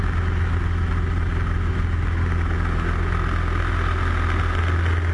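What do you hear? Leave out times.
Light aerobatic plane's piston engine and propeller running at a steady pitch, heard from inside the cockpit with wind rushing past the airframe.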